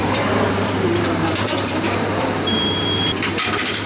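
A souvenir token vending machine running: a steady low hum with clicks and rattles, most of them in the second half, and one short high beep a little under three seconds in.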